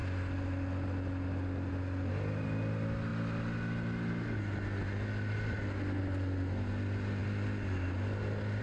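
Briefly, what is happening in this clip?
ATV engine running under way, its note rising and falling repeatedly as the throttle is opened and eased.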